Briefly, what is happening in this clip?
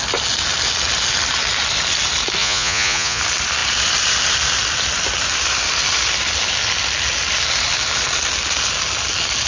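Beef steaks and garlic cloves searing in oil on a ridged grill pan, sizzling steadily.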